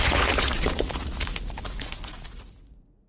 Explosion Debris Short Stereo
Explosions and Debris (x3). Edited version with sounds of my personnal library. The last one have a longer tail (<5sc).
Gear : Rode NTG4+, Tascam DR05, Zoom H5.
short, explode, explosion, explosive, boom, bang, detonate, bomb, detonation, debris